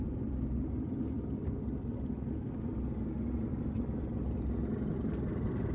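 Twin outboard motors on a boat's stern running at slow speed, a steady low rumble.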